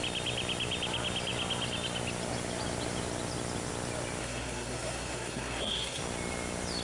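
A songbird's rapid, even trill lasting about two seconds, around ten notes a second, followed by a few short high chirps near the end, over a faint steady background hiss.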